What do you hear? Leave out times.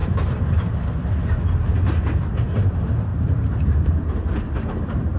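Steam train passenger car running along the track, heard from on board: a steady low rumble with irregular wheel clicks and clatter.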